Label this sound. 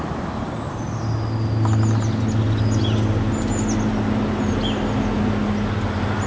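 engine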